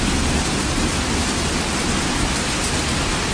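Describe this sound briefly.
Heavy rain falling steadily, a dense even hiss.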